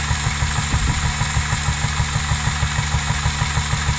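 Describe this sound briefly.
1945 vintage milking-machine unit's single-cylinder stationary engine running steadily, with an even, rapid beat.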